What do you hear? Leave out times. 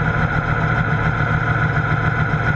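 Pro Mod Camaro drag car's V8 engine heard from inside the cockpit, idling.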